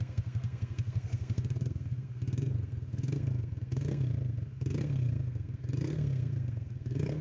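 Honda Vario 150 scooter's single-cylinder engine, bored up with a 59 mm piston, running through a CLD Racing C3 round aftermarket exhaust. It idles with an even, lumpy beat, then from about two seconds in is blipped in a series of short revs, each rising and falling, about one a second.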